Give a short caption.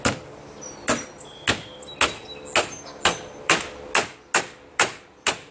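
Hammer tapping lightly on a plastic pet-door frame, knocking it into a screen door's mesh.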